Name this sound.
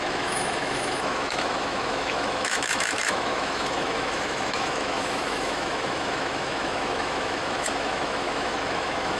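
car engine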